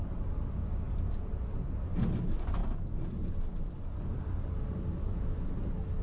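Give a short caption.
Road traffic: vehicle engines and road rumble, with horns tooting.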